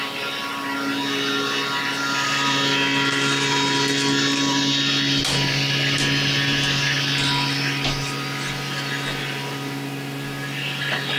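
Low, steady electrical hum, with faint scraping from a bristle brush working oil paint on a palette swelling in the middle, and one sharp tap a little past halfway.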